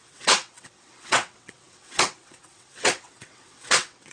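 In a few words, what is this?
baseball glove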